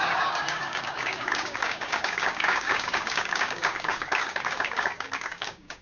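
Audience laughing, then applauding: loud crowd laughter at first, giving way to a patter of many hands clapping that fades out near the end.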